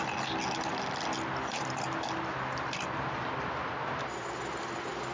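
Light, irregular clicking and rattling over a steady low hum.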